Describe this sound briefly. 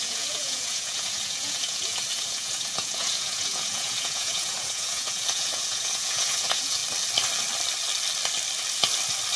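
Small tengra fish sizzling steadily as they fry in oil in a wok, with a metal spatula scraping and turning them now and then.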